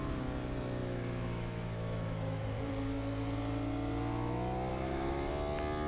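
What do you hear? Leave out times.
Ducati 916's V-twin engine at track speed, heard from on board the bike: it revs up, drops in pitch at each gear change, falls away as it slows for corners and climbs again.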